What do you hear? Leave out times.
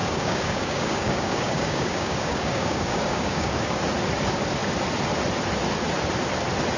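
Rocky forest stream pouring in a small cascade over boulders under a fallen log: a steady rush of white water.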